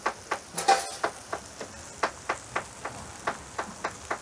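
A metal ladle serving curry from steel bain-marie trays, with one bright clink of metal on metal about a second in. Under it runs a steady rapid ticking, about four ticks a second.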